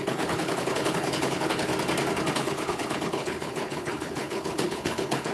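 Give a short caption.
CNY portable embroidery machine stitching a design, its needle bar clattering in a rapid, even rhythm as the hoop carriage steps the fabric along. It is a test stitch-out after repair of a machine that came in completely dead.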